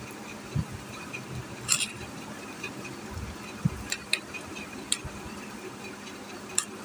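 Brush stirring a thick bleach paste in a small plastic bowl: faint, irregular light ticks as it knocks the bowl, with a couple of soft low thumps.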